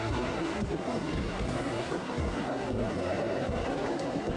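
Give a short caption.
KiHa 85 diesel limited express train running along the track, its wheels knocking in a quick, uneven clickety-clack over the rail joints under a steady rumble.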